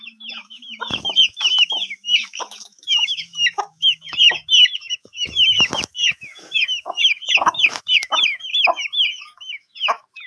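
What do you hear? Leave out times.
Aseel chickens.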